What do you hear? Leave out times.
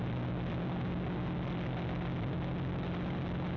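Motorboat engine running at speed under load while towing a wakeboarder.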